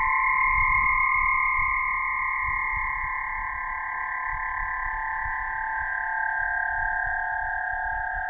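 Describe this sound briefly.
Aeolian harp played by the wind.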